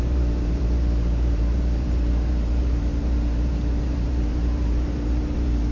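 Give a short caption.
Steady engine-like drone with a deep rumble and several held tones.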